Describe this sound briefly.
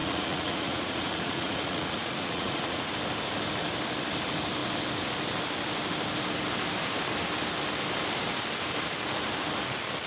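Gas generator running steadily: a loud, even mechanical rush with a steady high whine on top.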